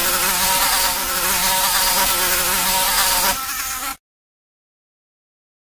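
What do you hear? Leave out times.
A fly buzzing in flight: a steady buzz whose pitch wavers slightly.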